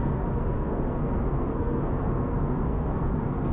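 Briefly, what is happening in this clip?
Steady cabin drone of an Airbus A321neo in descent, heard from a window seat by the engine: a low, even roar of engine and airflow with a faint steady hum in it.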